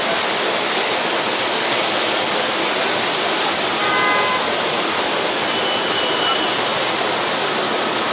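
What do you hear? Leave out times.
Heavy tropical rain pouring steadily over city rooftops and streets, a dense, even hiss of falling water.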